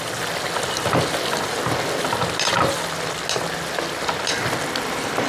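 Beef liver and onions in a thick gravy sizzling in a wok while a wooden spatula stirs them, with a steady hiss and several sharp knocks of the spatula against the pan.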